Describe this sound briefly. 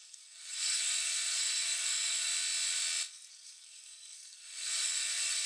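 Ryobi belt sander running with an 80-grit belt while a hardened steel file is pressed against it to grind its teeth off.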